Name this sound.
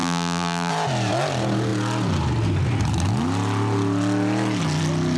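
truck engine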